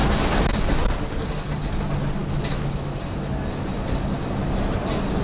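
RTS city bus under way, heard from on board: a steady engine drone with road and body noise.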